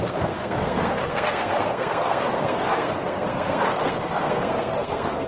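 Strong storm wind buffeting the microphone over the rush of hurricane-driven waves breaking on a rock-and-concrete shoreline, a loud, steady roar of noise.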